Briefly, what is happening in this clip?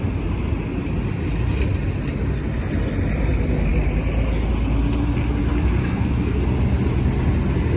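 Road traffic on a busy highway.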